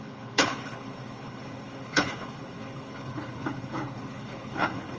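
Kitchen utensils clinking and knocking during souffle pancake preparation. There are two sharp clinks about half a second and two seconds in, then a few lighter ones, over a steady kitchen hum.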